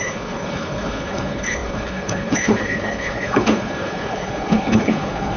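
Kyocera TASKalfa 5551ci multifunction copier scanning a document: a faint steady running hum with a few short clicks and knocks about two, three and four and a half seconds in.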